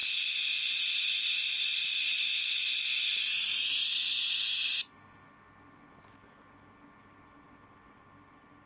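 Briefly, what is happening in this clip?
Dial-up modem connecting through its built-in speaker.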